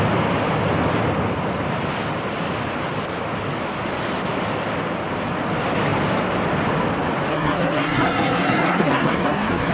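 Water rushing in a steady, surging torrent, the sound of a great mass of water under pressure.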